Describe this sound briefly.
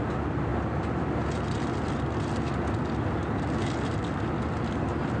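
Steady cabin noise of an Airbus A320 in flight, heard from a window seat.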